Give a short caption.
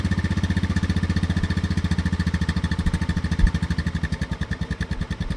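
Honda Recon 250 ATV's single-cylinder four-stroke engine idling just after being started.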